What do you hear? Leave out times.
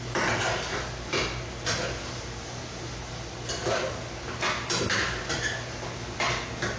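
Metal utensil stirring and scraping in a frying pan, clinking against the pan in irregular strokes, sometimes in quick clusters. A faint steady low hum runs underneath.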